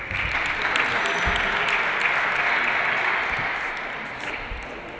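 Spectators applauding, starting suddenly, staying strong for about three seconds, then dying away near the end.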